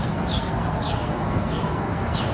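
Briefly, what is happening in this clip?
A bird chirping.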